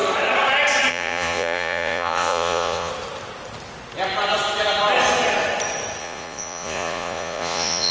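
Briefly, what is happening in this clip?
Indistinct voices of players calling out, echoing in a large sports hall, with a basketball bouncing on the hardwood court now and then. There are short high squeaks, likely from sneakers on the floor.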